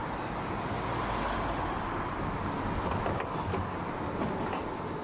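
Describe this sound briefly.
A city tram arriving and braking: its motor whine falls steadily in pitch as it slows and it grows louder as it comes in, over steady street traffic noise.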